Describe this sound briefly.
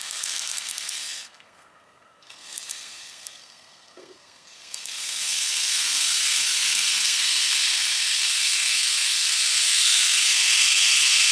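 N-gauge model train running on TOMIX plastic track: a steady high hiss of the small motor and the wheels on the rails.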